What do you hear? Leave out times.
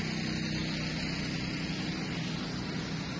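A car running on the road: a steady engine hum under even road and wind noise, with no sudden events.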